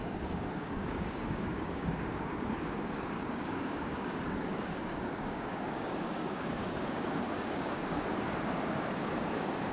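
Steady outdoor rushing noise with no distinct events, growing a little louder near the end.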